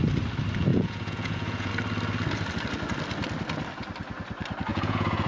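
Royal Enfield Himalayan's 411 cc single-cylinder engine running at low revs as the motorcycle rides slowly along a dirt track, getting louder near the end as it comes closer.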